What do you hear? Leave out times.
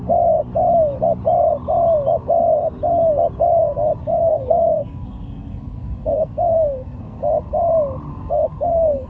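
Spotted dove (tekukur) calling.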